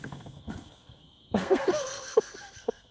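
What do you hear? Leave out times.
A mountain bike comes down a dirt trail past a wooden ramp, its tyres making several noisy rushes over the dirt.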